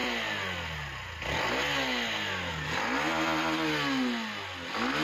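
Hero Xtreme 160R motorcycle's single-cylinder engine being revved with the throttle in short repeated blips: the pitch climbs and falls back about four times, with the last rev starting near the end.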